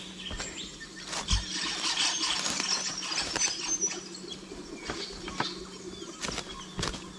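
Footsteps crunching over loose rocks and dry leaf litter, with brush rustling, busiest in the first half; birds chirp now and then.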